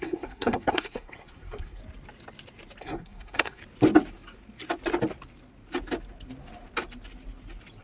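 A thin stream of liquid squirted from a plastic bottle over chainsaw parts, splashing into a sheet-metal tray, with irregular taps and knocks of the parts being handled over the tray; the loudest knock comes a little past the middle.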